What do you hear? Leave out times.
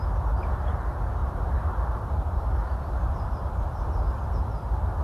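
Steady wind rumble on a clip-on microphone outdoors.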